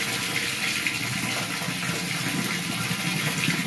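Steady rush of running water splashing into a shallow water-filled box.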